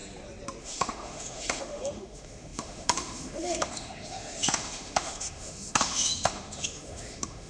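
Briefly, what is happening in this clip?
A frontón rally: the ball smacks against the front wall, the ground and the players' strikes in a quick, irregular run of sharp cracks.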